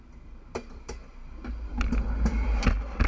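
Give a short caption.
Steam locomotive approaching along the track toward a camera lying between the rails.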